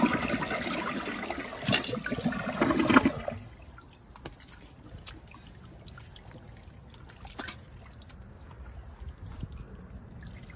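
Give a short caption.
Toilet flushing, the bowl water rushing and swirling down the drain.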